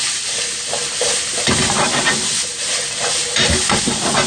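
Sliced onions and mushrooms sizzling in oil in a frying pan while a spatula stirs and scrapes them around, with a few sharper scrapes about one and a half seconds in and again near the end.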